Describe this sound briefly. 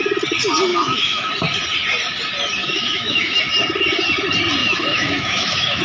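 Domestic pigeons cooing over and over.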